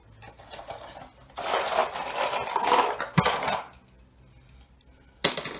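Metal screws rattling and clinking in a small cardboard box, in a long jingling bout of about two seconds with a sharp clack near its end, then a short second rattle.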